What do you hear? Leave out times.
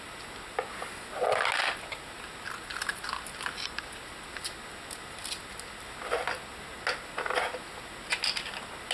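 A West Highland white terrier nosing at a wooden puzzle board and a plastic dog puzzle box and chewing treats from it: scattered clicks, knocks and crunches.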